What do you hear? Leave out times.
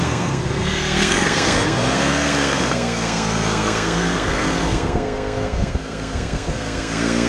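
A pit bike's single-cylinder engine revving as it pulls away.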